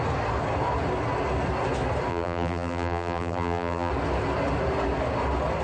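Steady, loud rumbling ambience of a busy shopping-mall atrium, with indistinct crowd chatter mixed in.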